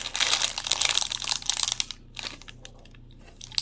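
Clear plastic packaging bags crinkling as they are handled. The crinkling is dense for about the first two seconds, then thins to a few scattered crackles.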